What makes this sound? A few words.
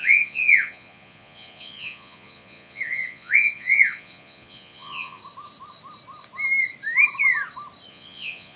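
bird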